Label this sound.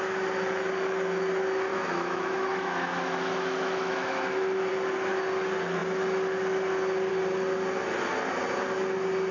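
vacuum cleaner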